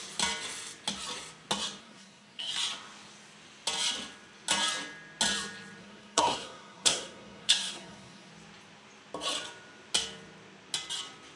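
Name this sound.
stirring pot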